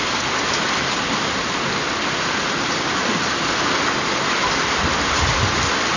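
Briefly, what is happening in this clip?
Steady rain falling: an even hiss with occasional light drop ticks.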